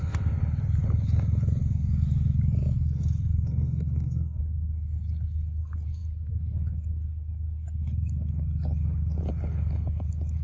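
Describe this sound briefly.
A steady low rumble runs throughout, with small irregular clicks and wet sucking sounds from a long-tailed macaque sucking fruit juice from a carton held to its mouth.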